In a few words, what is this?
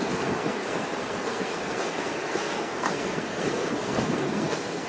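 freight train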